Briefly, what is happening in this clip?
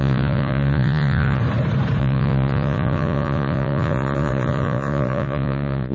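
Motorcycle engines running at low speed as bikes roll slowly through a car park.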